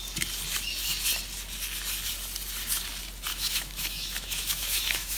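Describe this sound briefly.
Rubber-gloved fingers kneading a small lump of polymer clay: faint sticky rubbing and crackling.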